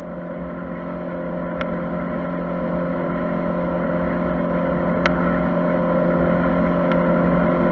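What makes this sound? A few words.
boat engine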